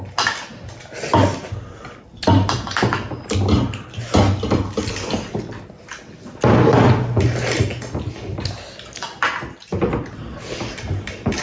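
Eating at the table: chewing and mouth noises mixed with irregular clinks and knocks of a metal ladle and spoon against china bowls and plates, with one louder clatter about six and a half seconds in.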